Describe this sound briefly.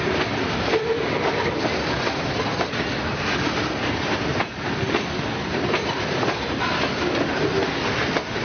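Freight train of covered hopper cars rolling past: a steady rumble of steel wheels on rail, with repeated clicks as the wheels cross the rail joints.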